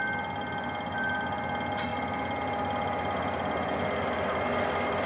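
GM GT22CW-2 diesel-electric locomotive passing close by with its engine running and a rumble of wheels on the rails, growing slowly louder. Over it, a level-crossing warning alarm beeps until about one and a half seconds in, with a steadier high tone held throughout.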